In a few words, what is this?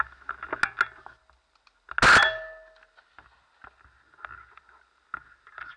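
shotgun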